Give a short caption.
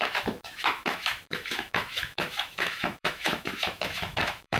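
Tarot cards being shuffled by hand.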